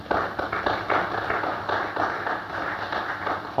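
Audience applauding: a burst of clapping that starts suddenly and dies away over about three seconds.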